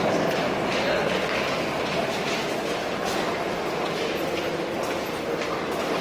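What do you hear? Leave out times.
Metro station noise.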